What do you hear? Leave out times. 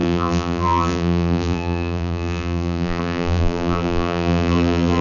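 Inside a Scania OmniCity double-decker bus under way: the steady low rumble of its five-cylinder Scania engine and road noise through the body, with light rattles and clicks.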